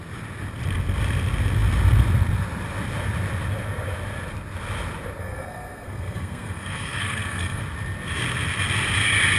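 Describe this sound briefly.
Wind buffeting a camera's microphone during a paraglider flight.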